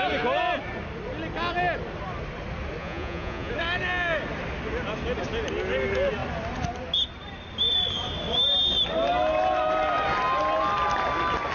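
Footballers shouting across the pitch, then a referee's whistle blown three times about six and a half seconds in, the last blast the longest: the final whistle ending the match. Shouted voices follow.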